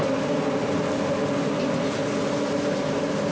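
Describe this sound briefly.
Steady droning hum of kitchen ventilation running over a smoking charcoal grill, with an even hiss beneath it.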